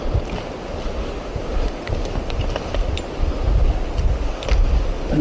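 Wind rumbling on the microphone during a walk, surging unevenly, with scattered light ticks and thumps from footsteps and trekking poles on the trail.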